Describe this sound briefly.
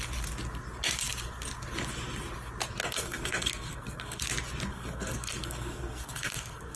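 Hands crushing and kneading crumbled purple dyed chalk blocks, with crisp, crunchy cracks as the chunks break and grind together.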